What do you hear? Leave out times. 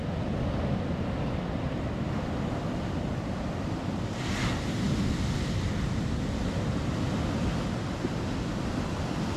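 Sea surf.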